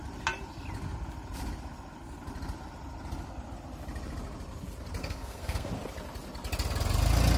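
Tractor diesel engine idling steadily, with a short sharp click about two-thirds of half a second in. The engine grows louder about six and a half seconds in.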